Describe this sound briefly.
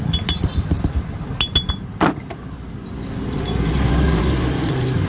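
A thin steel pick clicks and scrapes against the empty slots of an electric motor's stripped stator core, giving a string of sharp metallic clicks and knocks with a brief ring.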